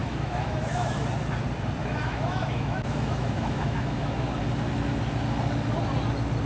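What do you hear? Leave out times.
Steady low rumble of road traffic and idling vehicle engines, with indistinct voices of bystanders talking throughout.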